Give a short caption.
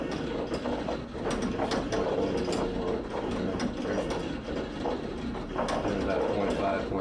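Motor-driven rotating arm loaded with dumbbell weights, running with a continuous mechanical rattle of rapid clicks.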